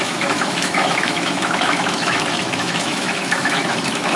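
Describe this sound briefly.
Battered fish fillet deep-frying in hot oil: the oil bubbles and crackles steadily with a dense spatter of tiny pops.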